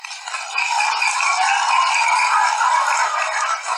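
Audience applause, building over the first second and dying away near the end.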